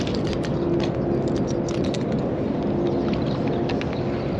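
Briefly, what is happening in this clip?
Scattered crackling and clicking handling noise as weed is picked off a fishing lure and the rod and reel are handled.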